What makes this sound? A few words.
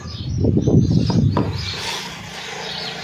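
wood block handling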